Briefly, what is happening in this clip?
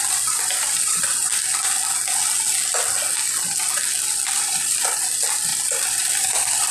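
Thinly sliced beef sizzling in a wok over high heat: a steady frying hiss with scattered small crackles.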